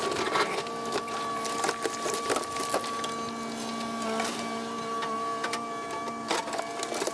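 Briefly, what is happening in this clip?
Kubota KX080 excavator running with a steady mechanical whine as its bucket digs and dumps dirt and broken concrete.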